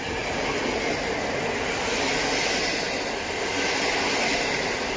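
PKP Intercity passenger coaches rolling past the platform: a steady rumble and hiss of wheels on rails, growing a little louder through the middle.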